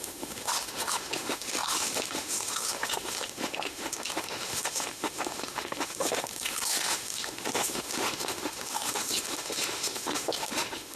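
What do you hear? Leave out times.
Bites into and chewing of sesame-crusted buns topped with a round biscuit.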